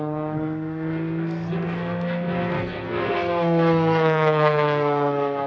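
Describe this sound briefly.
MXS aerobatic plane's piston engine and propeller running hard through a dive and pull-out.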